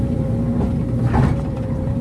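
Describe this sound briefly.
Sumitomo SH210 hydraulic excavator's diesel engine running steadily under working load, with a steady whine over the rumble, heard from the operator's seat as the bucket scrapes and levels soil. A few short knocks come through.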